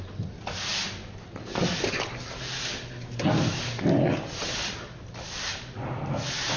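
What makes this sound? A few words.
broom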